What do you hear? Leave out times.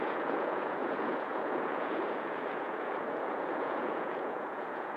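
Airflow rushing over the microphone of a camera on an RC glider in flight.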